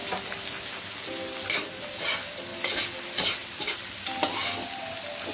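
Julienned carrots, onion and ginger sizzling in a hot metal wok while a metal spatula stirs and scrapes them. From about a second in come repeated sharp scrapes and clinks of the spatula against the wok.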